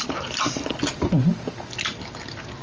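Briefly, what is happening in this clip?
Close-up mouth sounds of people eating braised chicken feet adobo by hand: irregular wet smacks, sucks and clicks as the skin and tendon are chewed and sucked off the small bones.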